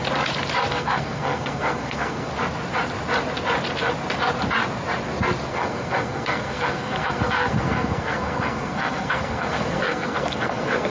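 A young pit bull breathing hard in quick, even breaths while it hangs by its jaws from a rope toy.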